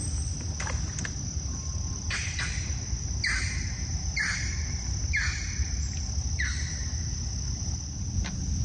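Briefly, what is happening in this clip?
Kayak paddle strokes swishing in a slow river with insects buzzing, over a low rumble.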